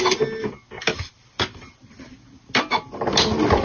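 A few scattered clicks and knocks from a Janome sewing machine being handled, then a sharp click near the end as the machine starts up and runs steadily, stitching.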